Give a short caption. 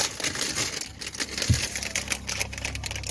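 Crinkling and crackling of a plastic food packet handled by macaques on a car bonnet, with scattered sharp knocks and a low steady hum underneath.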